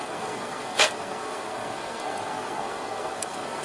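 Steady outdoor background noise with a single sharp click about a second in.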